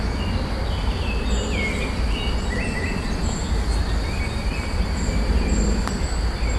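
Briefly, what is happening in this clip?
Woodland ambience: insects chirring steadily, with a higher pulsing trill, and scattered short bird calls over a low rumble.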